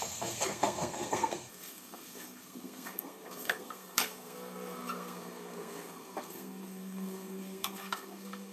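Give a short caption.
A metal spatula scrapes and knocks irregularly against a kadhai, stirring a thick, moist coriander masala, with a faint sizzle from the pan as its water cooks off.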